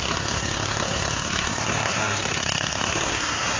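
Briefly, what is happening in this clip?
Swaraj 960 tractor's diesel engine running steadily under load as it drives a rotavator through wet soil, with the churning of the tiller mixed in.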